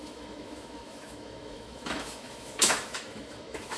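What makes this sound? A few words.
knocks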